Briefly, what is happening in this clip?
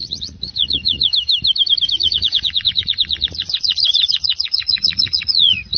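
A Syrian canary singing long rolling trills of rapid repeated notes, in several phrases broken by short pauses. Quick rising and falling sweeps come between the phrases.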